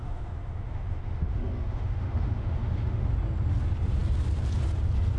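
Low, steady rumble of a car engine, growing slightly louder near the end.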